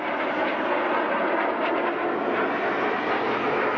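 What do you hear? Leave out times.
Jet noise from a MiG-29's twin RD-33 turbofan engines as the fighter manoeuvres in a display flight.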